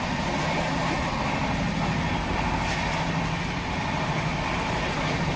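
Steady rumbling running noise of a moving train, heard from inside a crowded sleeper coach.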